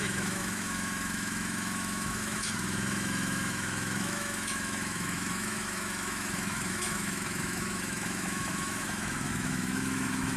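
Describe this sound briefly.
Komatsu PC01 micro excavator's small engine running steadily while its boom and bucket are worked.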